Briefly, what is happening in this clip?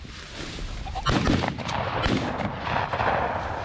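Three shotgun shots at a flushed pheasant.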